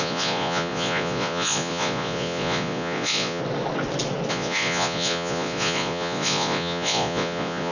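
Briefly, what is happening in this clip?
A person chewing a mouthful of collard green wrap, with irregular crunches and clicks of the leaf and mouth throughout.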